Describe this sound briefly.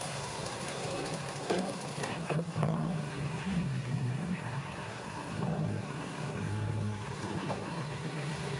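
Heavy diesel engine of a loaded dump truck running hard under load, its pitch rising and falling as it is revved up and down.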